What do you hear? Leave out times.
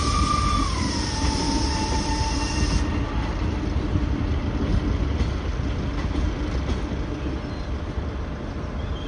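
Class 158 diesel multiple unit pulling away, its engine giving a low rumble under power.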